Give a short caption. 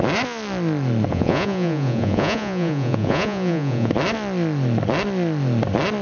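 Yamaha MT motorcycle engine with an Akrapovič carbon silencer, standing still. It idles.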